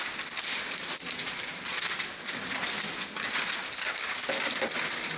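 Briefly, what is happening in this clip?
Many sheets of printed paper rustling and crackling continuously as several people unfold, shuffle and sort them on tables.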